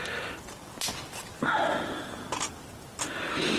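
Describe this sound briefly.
A few sniffs and breaths close to a clip-on microphone while a mug and pot are handled.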